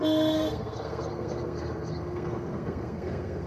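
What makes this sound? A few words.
vehicle horn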